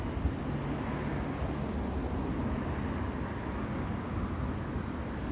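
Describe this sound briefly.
Steady road traffic noise on a busy city street: cars and engines passing.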